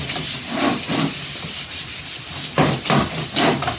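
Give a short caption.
Whiteboard eraser rubbing across a whiteboard in repeated wiping strokes.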